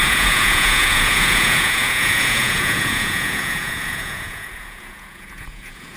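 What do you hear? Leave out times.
Wind rushing over a helmet-mounted action camera.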